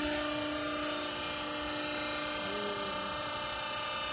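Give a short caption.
Vertical hydraulic clothes baler's electric motor and hydraulic pump running with a steady hum while the press plate works in the baling chamber.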